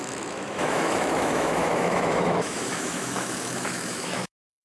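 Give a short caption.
Outdoor street noise.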